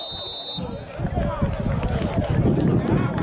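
A referee's pea whistle blown in one shrill blast of about a second at the start, over nearby spectators talking throughout.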